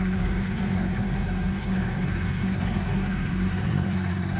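Kobelco mini excavator's diesel engine running steadily while the boom is worked.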